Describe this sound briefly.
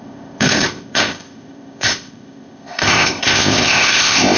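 MIG welder arc crackling as weld is laid onto a snapped flywheel bolt, to build it up so the bolt can be backed out.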